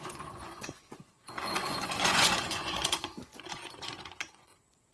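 Small floor jack rolled across a concrete floor, its metal wheels rattling and grinding in two stretches, the louder one about two seconds in, then dying away.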